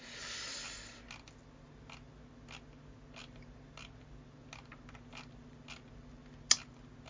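Computer mouse scroll wheel clicking in an irregular run of faint ticks, with one sharper, louder click near the end. A short soft hiss comes near the start.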